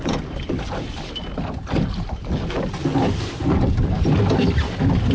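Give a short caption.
Wind rumbling on the microphone aboard a sailboat under way, with a noisy wash and irregular knocks and clatters.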